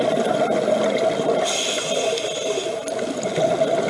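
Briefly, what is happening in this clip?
Underwater scuba diving sound.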